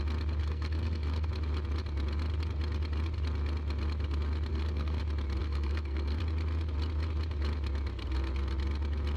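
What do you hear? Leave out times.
350 small-block Chevy V8 with a Comp Cams Thumpr cam.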